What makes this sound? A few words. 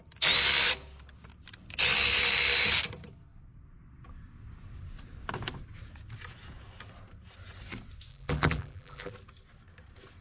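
cordless ratchet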